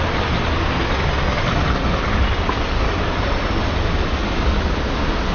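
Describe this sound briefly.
Steady city street traffic noise, with a low rumble underneath.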